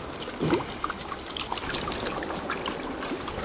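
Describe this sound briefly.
Hooked fish thrashing and splashing in shallow stream water as it is grabbed by hand, over the steady rush of the stream.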